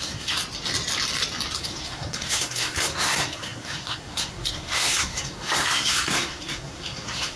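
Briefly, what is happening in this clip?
Scissors cutting open a plastic mailing bag: a run of faint, irregular snips.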